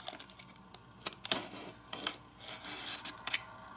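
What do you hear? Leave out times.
A cardboard toy box being cut open with a utility knife and its card insert handled: many small clicks and taps.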